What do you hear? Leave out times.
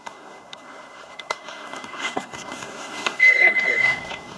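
Footsteps crunching and crackling through dry pine needles and dead bracken.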